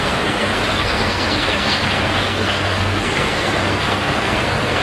ratingen, scharzbachtal, hackenbergweg, brücke
aufnhame morgens, auf brücke über kleinen lebhaften bach
- soundmap nrw
project: social ambiences/ listen to the people - in & outdoor nearfield recordings